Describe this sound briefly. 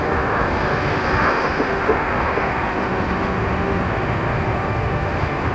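Jet engine noise from a Boeing 777-200ER on final approach, heard as a steady, even rushing noise. Faint high chirps come and go above it.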